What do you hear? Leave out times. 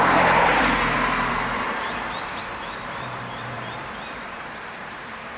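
Rolling noise of a passing train's coaches fading as the train moves away.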